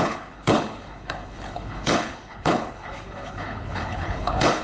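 Heavy kitchen knife chopping through a sturgeon's body onto a plastic cutting board: about five sharp knocks at uneven intervals, with a few lighter taps between them.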